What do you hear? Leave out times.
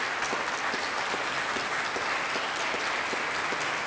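Sustained applause from a large audience in a hall. It sets in all at once.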